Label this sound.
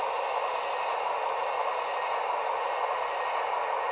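hiss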